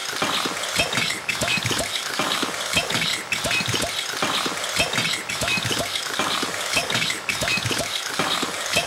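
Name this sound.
scratching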